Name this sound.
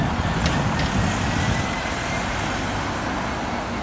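diesel locomotive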